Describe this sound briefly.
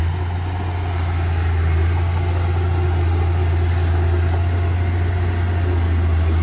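Diesel engine of heavy earthmoving machinery running with a deep, steady drone. It eases off and picks back up a few times.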